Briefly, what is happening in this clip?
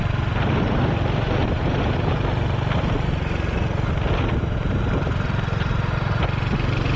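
Royal Enfield Hunter 350's single-cylinder engine running steadily under way, with wind rushing over the microphone.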